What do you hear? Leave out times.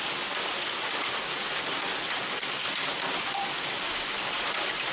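Steady rain falling: an even hiss laced with many sharp ticks of individual drops striking.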